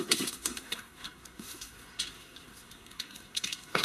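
Plastic blister packaging being worked open with a utility knife on a wooden workbench: scattered small clicks and crackles, thickest at the start, then a louder clatter near the end as the knife is set down on the bench.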